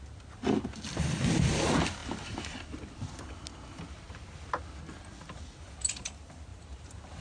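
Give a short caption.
Hands handling and fitting wires at a solar charge controller: faint rustling and small scattered clicks.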